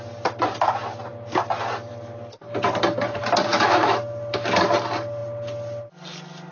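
Scraping and knocking of a stick poked and dragged through the narrow gap beside a refrigerator to sweep out dust, a rapid irregular series of scrapes over a steady low hum. The scraping stops about five and a half seconds in, leaving only the hum.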